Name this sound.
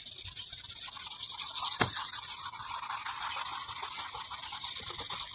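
pencil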